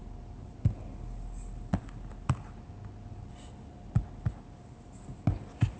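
Light taps on a tablet touchscreen while drawing and zooming, about eight short clicks at uneven spacing over faint room hiss.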